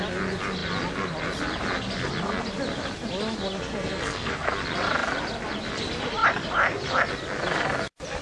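Many people talking at once, with a few short, loud calls about six to seven seconds in. After a brief dropout just past eight seconds, a mallard quacks near the end.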